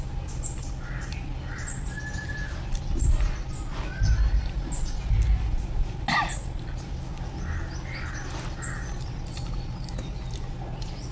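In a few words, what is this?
bird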